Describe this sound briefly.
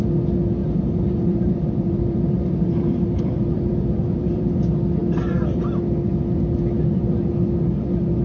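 Jet airliner cabin noise while taxiing.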